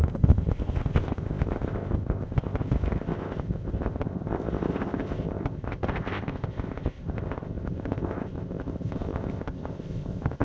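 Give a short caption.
Steady, loud wind rushing over the camera microphone on a fast downhill run on skis or a board, heaviest in the low rumble, with many brief crackles from the snow and gear throughout.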